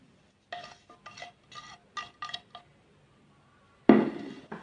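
Ceramic plate and spoon clinking as spices are tipped from the plate into a glass bowl: six or seven short ringing clinks in about two seconds. About four seconds in comes one louder knock of crockery, with a brief ring after it.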